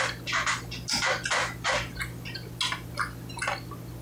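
Close-up chewing of leafy salad: a string of short, crisp crunches and wet mouth clicks at an uneven pace.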